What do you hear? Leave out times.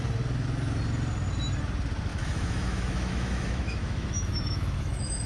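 Idling engines in stopped traffic, heard as a steady low rumble under an even haze of street noise.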